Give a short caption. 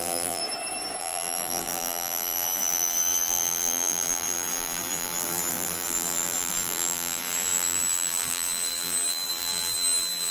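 Kingtech K-210 G4 model jet turbine spooling up through its automatic start sequence: a high whine climbs steadily in pitch over a rushing roar.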